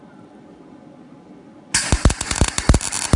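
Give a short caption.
MIG welder arc crackling and spitting as a steel patch is welded into a van's rusted sill channel, in two runs.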